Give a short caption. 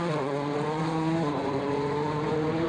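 Rally car engine accelerating hard through the gears. Its pitch climbs.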